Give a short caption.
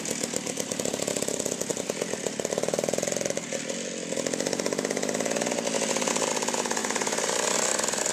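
8-horsepower West Bend Power Bee two-stroke engine of a two-wheel-drive Trail-Breaker minibike running under load as it is ridden, through a straight exhaust with a spark-arrestor muffler. Its pitch rises and falls several times with the throttle.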